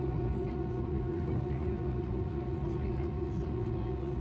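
Cabin noise of an Airbus A320-232 taxiing, heard inside the cabin. Its IAE V2500 turbofans run at low power with a steady whine of several tones over a low rumble.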